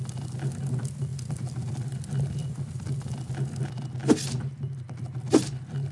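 A steady low hum with two sharp knocks a little over a second apart, past the middle.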